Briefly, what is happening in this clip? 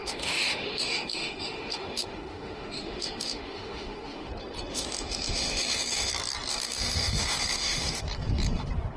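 Fly reel's click-and-pawl ratchet.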